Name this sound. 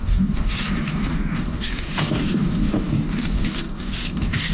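hand tool handling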